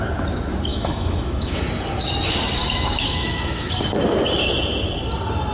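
Tennis rally on an indoor hard court: a ball struck by rackets and bouncing, with short squeaks of sneakers on the floor. The loudest hit comes about three and a half seconds in and echoes through the large hall.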